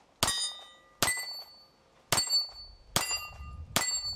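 Grand Power X-Calibur 9mm pistol fired five times at a steady pace, a shot about every second. Each shot is followed by the high ring of a steel target being hit.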